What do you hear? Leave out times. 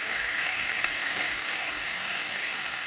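Ground beef, potatoes, carrots and peas sizzling steadily in a stainless steel skillet.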